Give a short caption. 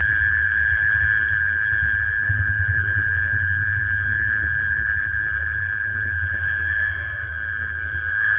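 A night insect calling in one unbroken, steady high-pitched trill, over a low rumble.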